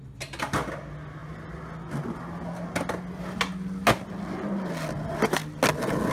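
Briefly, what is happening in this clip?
Skateboard wheels rolling on pavement, with a series of sharp clacks from tail pops and board landings.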